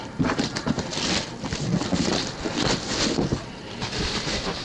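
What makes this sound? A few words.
shrink wrap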